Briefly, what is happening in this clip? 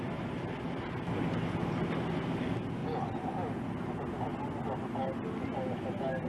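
A steady engine rumble with indistinct voices over it.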